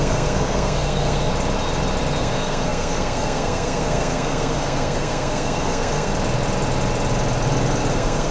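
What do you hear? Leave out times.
Steady background noise with a low, wavering hum, like distant road traffic.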